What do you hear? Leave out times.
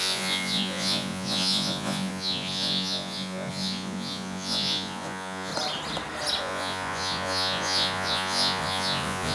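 Small birds chirping continuously in a quick run of short high notes.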